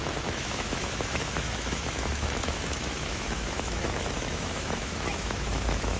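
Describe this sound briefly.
Heavy rain falling steadily, splashing on car bodies and pavement, with a low rumble underneath at times.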